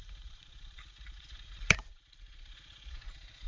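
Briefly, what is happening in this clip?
Enduro motorcycle engine running at low revs.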